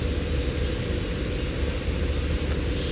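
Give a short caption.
Queensland Rail Tilt Train standing at the platform with its onboard equipment running: a steady low rumble with a constant mid-pitched hum.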